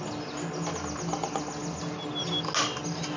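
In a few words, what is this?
birds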